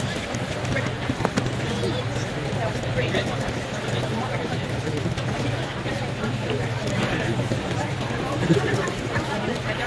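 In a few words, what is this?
crowd chatter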